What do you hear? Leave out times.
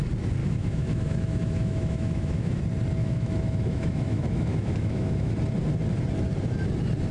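Jet airliner's engines at takeoff thrust, heard from inside the cabin: a loud, steady roar with a deep rumble and a thin whine that drops in and out, through the takeoff roll and liftoff.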